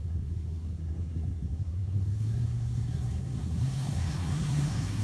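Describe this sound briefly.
Jeep engine running low and steady under load as it crawls up a steep rocky climb.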